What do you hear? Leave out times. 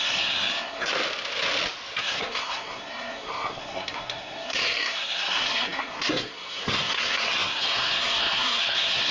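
An old desktop computer's steel case and parts being struck and smashed while it runs: a series of sharp knocks and clattering.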